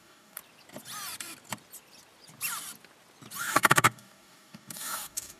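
Cordless drill running in four short bursts, its motor whine rising and falling in pitch each time, with a few clicks between bursts; the third burst, about three and a half seconds in, is the loudest. This is typical of driving screws to mount a shower valve into wall framing.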